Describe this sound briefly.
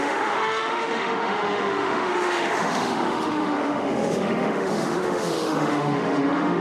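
Race pickup trucks' engines running at racing speed, the engine note rising and falling again and again through the laps.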